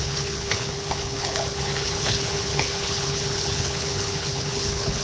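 Chopped onions sizzling in hot oil in a frying pan, stirred with a steel spatula that now and then clicks and scrapes against the pan. A steady faint hum runs underneath.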